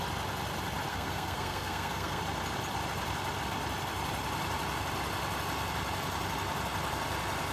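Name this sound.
tractor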